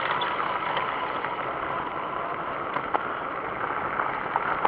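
Fat tyre electric bike riding along a dirt track: a steady rush of tyre and riding noise with scattered small clicks and rattles.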